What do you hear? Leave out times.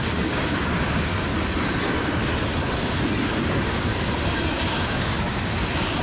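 Freight train of tank cars rolling past at close range: steady noise of steel wheels running on the rails, with clickety-clack over the rail joints.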